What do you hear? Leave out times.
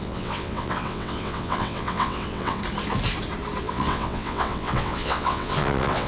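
Small kitten mewing repeatedly in short, high calls, mixed with scattered light clicks and taps.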